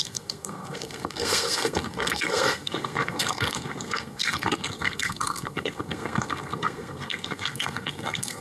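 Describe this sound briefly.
Close-miked chewing and biting of raw croaker (min-eo) sashimi and skin.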